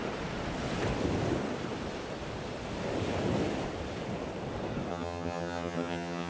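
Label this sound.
elephant seal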